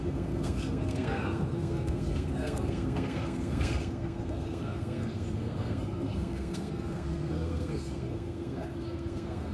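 Inside a moving city bus: the engine and drivetrain give a steady low rumble with a humming tone, and voices talk faintly in the background.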